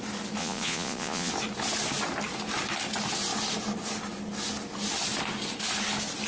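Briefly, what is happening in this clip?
Sheets of printed photo paper being handled, shuffled and flipped: irregular rustles and crinkles, with a steady low hum underneath.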